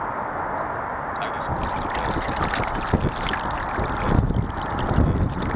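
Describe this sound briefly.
Water sloshing against the hull of a small robot sailing boat, picked up by a camera on board.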